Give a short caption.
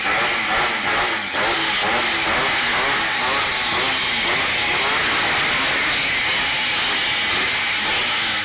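Car engines revving hard and constantly rising and falling in pitch as the cars spin in circles for the crowd.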